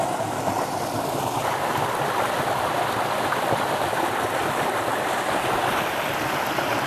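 Mountain stream running: a steady, even rush of flowing water.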